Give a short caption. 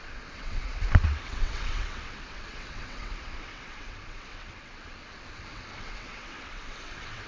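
Whitewater rapids rushing and splashing around a kayak, heard up close from a camera on the paddler, with wind buffeting the microphone.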